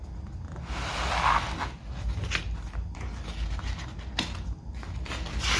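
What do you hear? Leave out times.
Paper rustling and swishing as hands turn and unfold the thick layered pages, pockets and tags of a handmade junk journal, in irregular strokes with a few light taps.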